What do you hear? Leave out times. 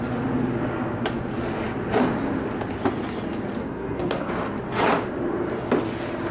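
Cardboard box being handled and cut open: scattered knocks, taps and scrapes on the cardboard with rustling between them, and a blade working along the taped edge.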